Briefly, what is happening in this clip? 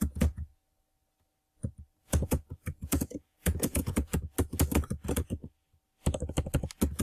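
Typing on a computer keyboard: several quick bursts of keystrokes separated by pauses.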